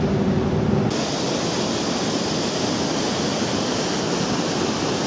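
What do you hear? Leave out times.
Bus engine hum and heavy rain inside a moving bus.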